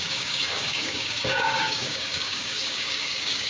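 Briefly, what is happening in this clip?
Oil sizzling faintly in a kadhai while a slotted steel spoon scoops out fried onion and tomato, with several sharp clinks and scrapes of the spoon against the pan and the steel plate.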